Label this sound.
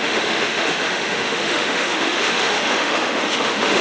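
freight train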